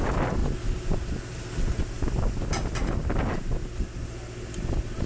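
Wind buffeting the microphone on an open boat deck, over a steady low rumble from the boat, with a few short knocks and a sharp click about two and a half seconds in.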